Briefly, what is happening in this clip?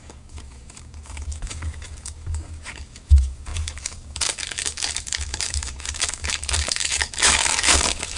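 A trading-card pack wrapper being torn open and crinkled, after scattered soft clicks of handling.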